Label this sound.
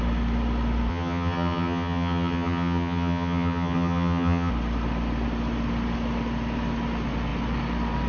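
engine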